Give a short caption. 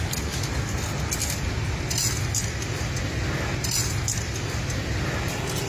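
Scattered light clinks and clicks over a steady low background rumble.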